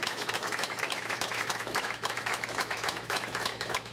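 A small group of people applauding, many hands clapping at once.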